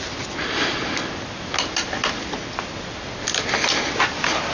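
Scattered light clicks and scrapes as fingers tug the pull ribbon to work a RAM module out of the memory slot of an early 2009 aluminum iMac. The clicks come closer together about three and a half seconds in.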